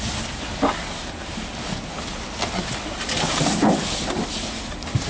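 A stiff plastic sheet rustling as a wrapped bald eagle is lowered into a cardboard box, with a few short bumps of handling; the loudest comes about three and a half seconds in.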